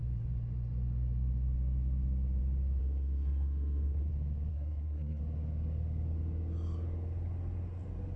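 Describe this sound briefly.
Car engine and road noise heard from inside the cabin while driving: a steady low drone.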